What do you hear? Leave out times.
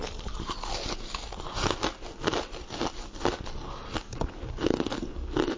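A person biting into and chewing clumps of crumbly purple ice.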